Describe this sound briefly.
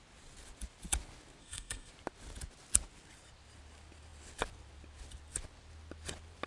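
Scandi-ground bushcraft knife carving a wooden spoon blank.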